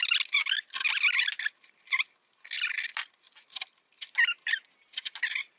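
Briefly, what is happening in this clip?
Hands working at a wall-mounted electrical box.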